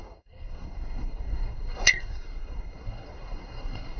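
A golf club striking the ball off the tee on a drive: one sharp click with a brief ring about two seconds in, over a low steady background rumble.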